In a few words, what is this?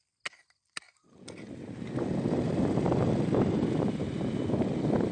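wind noise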